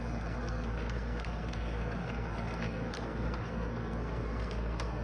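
O gauge model train running along its track: a steady low motor hum, with light irregular clicks.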